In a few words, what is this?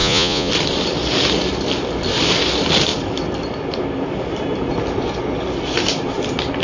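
paper slips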